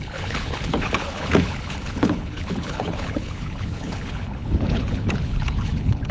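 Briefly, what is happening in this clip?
A hooked fish thrashing and splashing at the surface beside a kayak as it is scooped into a landing net: a run of sharp splashes.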